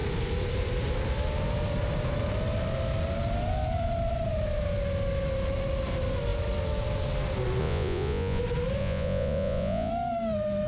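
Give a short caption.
FPV quadcopter's brushless motors and three-blade 4-inch propellers whining in flight, the pitch rising and falling with the throttle, over a low rushing noise.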